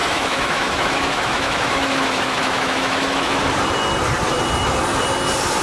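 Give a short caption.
Sennebogen 870 M diesel material handler working its clamshell grab.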